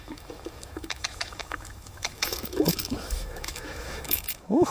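Scattered sharp clicks and clinks of a mule's tack (bit, bridle fittings and stirrup irons) as the saddled mule shifts beside a mounting block, with a short voice sound near the end.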